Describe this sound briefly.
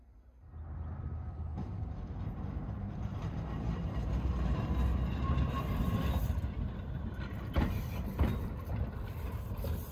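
Vintage electric railcar running on track.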